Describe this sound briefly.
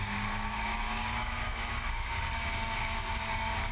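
Yamaha YZF-R6 sport bike's inline-four engine running at road speed, its pitch slowly rising and falling with the throttle through the bends.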